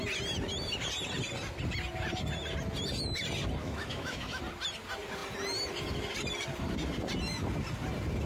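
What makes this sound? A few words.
gull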